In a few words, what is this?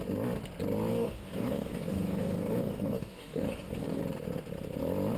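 dirt bike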